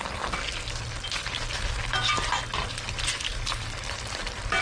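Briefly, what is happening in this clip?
Wooden spatula stirring and scraping chopped meat and vegetables around a large aluminium pot, with the food sizzling in its sauce.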